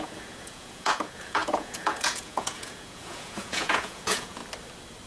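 Clicks and clatter of a power cord and its plug being handled and plugged into an outlet: a string of sharp clicks from about half a second in until near the end.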